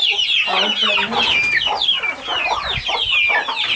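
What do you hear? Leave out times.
Flock of chickens: young birds peeping constantly in quick, falling chirps, over lower hen clucking.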